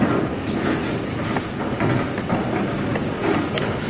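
Footsteps and scattered knocks on a stage floor, irregular, over a steady noisy background.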